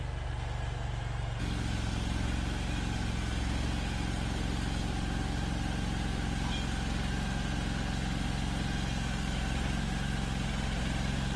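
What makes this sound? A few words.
sawmill engine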